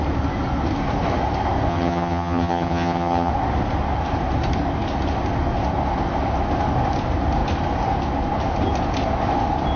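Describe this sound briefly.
Interior of an electric commuter train running at speed: steady rumble of wheels on the rails.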